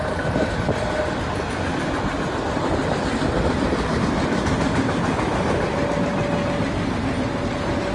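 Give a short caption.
CN freight train's covered hoppers and autorack cars rolling past on the rails: steady wheel-on-rail noise with clickety-clack over the rail joints.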